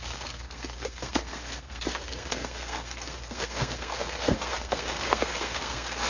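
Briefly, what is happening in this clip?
Clear plastic shrink wrap being cut with a box cutter and pulled off a stack of cardboard boxes, crinkling and tearing with scattered sharp clicks.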